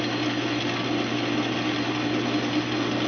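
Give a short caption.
South Bend 13-inch lathe running steadily while a twist drill held in the tailstock drill chuck bores into the spinning workpiece.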